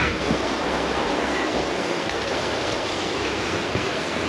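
Steady wash of sea surf mixed with wind. A brief high-pitched sound right at the start.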